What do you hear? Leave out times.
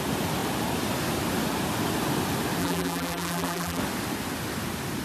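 Ocean surf: a steady rush of waves breaking and foam washing up over the sand at the shoreline.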